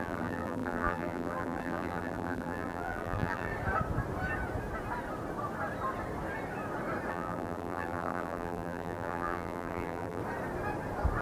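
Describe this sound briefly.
A flock of Canada geese honking, with many calls overlapping in a continuous chorus.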